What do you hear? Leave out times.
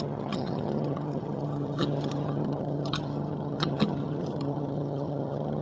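Hedgehog crunching cat biscuits, a few separate sharp crunches over a steady low hum.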